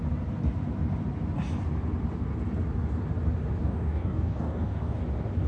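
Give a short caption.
Arcoaire gas furnace running: a steady low rumble, with three faint clicks along the way.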